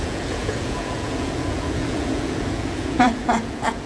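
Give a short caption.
A steady wash of background noise.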